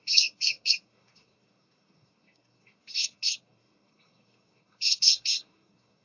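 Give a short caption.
Scarlet-chested parakeets chirping.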